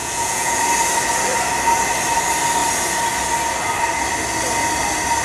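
Narrow-gauge steam tank locomotive hissing steam: a steady hiss with a steady high ringing tone running through it.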